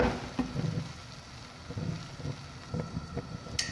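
A wooden spatula stirring and scraping thick, finished semolina halwa in a nonstick pan: a sharp knock against the pan just after the start, then a few soft scrapes and ticks.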